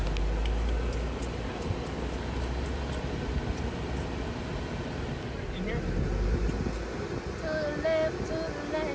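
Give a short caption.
Wind and road rumble from riding in a moving convertible with its top down.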